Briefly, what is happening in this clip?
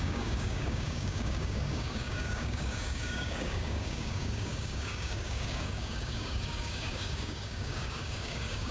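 Loaded open-top coal cars of a freight train rolling past on a curve: a steady rumble of steel wheels on the rails, with high-pitched wheel-flange squeal coming and going over it.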